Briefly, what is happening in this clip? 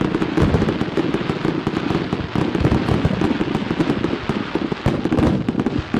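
Fireworks display: a few separate aerial shell bursts go off.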